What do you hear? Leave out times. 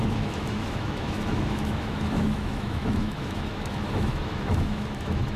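Cabin noise of a car travelling at motorway speed: a steady rumble of tyres and engine with a constant low drone.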